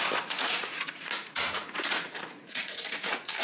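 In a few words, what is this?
coffee beans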